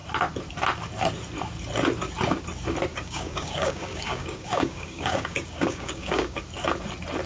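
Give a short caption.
Close-up chewing of crunchy baked edible clay.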